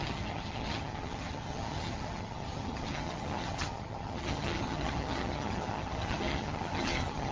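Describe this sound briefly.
Diesel locomotive engine running steadily.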